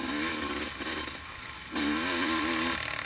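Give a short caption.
Dirt bike engine revving up and down repeatedly as the rider throttles on and off around a motocross track, heard from a helmet-mounted camera with wind rumble on the microphone.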